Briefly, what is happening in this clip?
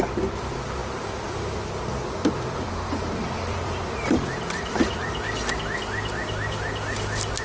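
Honeybees buzzing steadily around an opened hive with its frames exposed.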